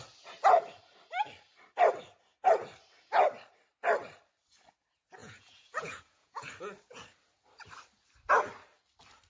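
A dog barking in a steady string, about a dozen barks spaced roughly half to three-quarters of a second apart, with a short pause near the middle. A brief rising whine comes about one and a half seconds in.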